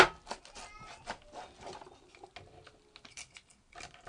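Chef's knife cutting through the crisp crackling skin of oven-roasted pork belly: a loud crunch about a quarter second in, scattered small crackles, then more crunching near the end.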